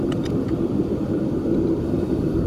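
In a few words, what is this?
propane burner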